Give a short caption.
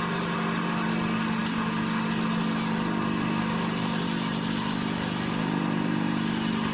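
CNC wood turning and sanding lathe running, spinning a wooden cylinder against its brush sanding wheel: a steady motor hum under a broad hiss.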